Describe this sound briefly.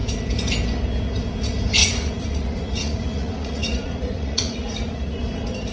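Chrome kitchen tap and its metal fittings being handled and assembled: scattered sharp metal clinks and clicks.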